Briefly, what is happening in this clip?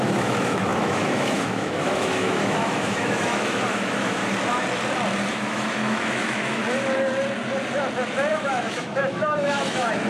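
A field of dirt-track hobby stock race cars running at racing speed: a loud, continuous engine sound whose pitch rises and falls as the cars pass and lift off and accelerate through the turns.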